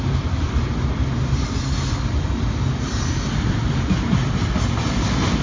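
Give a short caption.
Union Pacific freight train passing.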